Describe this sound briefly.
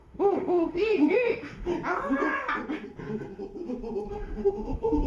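A group of people laughing, several voices overlapping.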